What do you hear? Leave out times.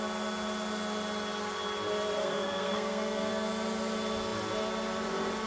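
Cordless random orbital sanders, a DeWalt DCW210 at speed 7 and a Flex FX3411, running flat out on an MDF board with 80-grit paper. The motor hum is steady, with strong, evenly spaced overtones and a thin high whine above them. The pitch and level waver slightly now and then as the pads are pressed and moved.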